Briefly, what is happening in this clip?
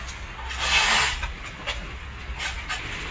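Repeated scraping strokes of a long-handled tool digging packed mud out from between the track rollers of a bulldozer undercarriage.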